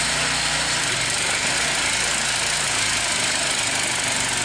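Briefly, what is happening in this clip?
Small engine of a homemade hydraulic-drive tractor running steadily, without letting up, while the tractor is driven along.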